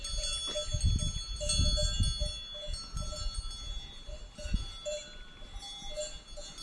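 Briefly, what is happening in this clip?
Bells worn by grazing livestock clanking irregularly and continuously, many overlapping metallic tones.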